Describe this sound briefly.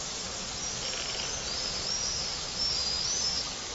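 Forest ambience.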